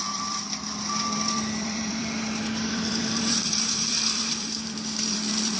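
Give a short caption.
John Deere 333G compact track loader running under load, its MH60C mulching head spinning and grinding into brush and saplings. A steady drone with a slight waver, with scattered cracks as the wood is shredded.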